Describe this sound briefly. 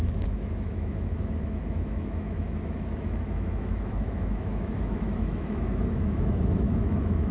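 Steady low rumble of a car being driven: engine and road noise.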